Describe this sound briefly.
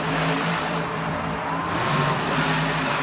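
Monster trucks' supercharged V8 engines held at high revs through cyclone spins, running steadily with short rises in pitch.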